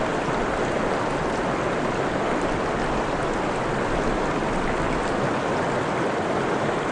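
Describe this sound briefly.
Steady rushing of flowing stream water, even and unbroken.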